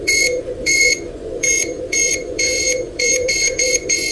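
Morse code (CW) sounding as a string of high beeps, short and long, keyed on and off in an uneven dot-dash rhythm. A fainter, lower tone keys on and off along with it.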